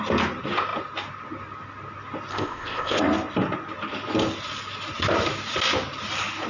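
Irregular clatter and knocks of objects being bumped and moved as a Rottweiler puppy rummages under a rack, with the loudest knocks in the second half.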